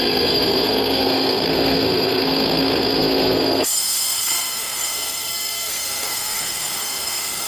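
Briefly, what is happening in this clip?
Corded rotary hammer drill boring holes into a concrete slab.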